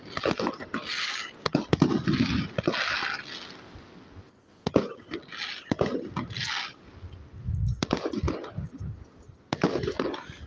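Fireworks going off, several sharp cracks a few seconds apart, with people's voices talking throughout.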